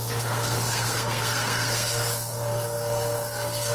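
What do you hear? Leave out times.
Hand tools and parts being handled on an automatic transaxle's aluminium valve body: a ratchet turning bolts, with scraping and rubbing as parts are fitted. Under it runs a steady machine hum with a few fixed tones.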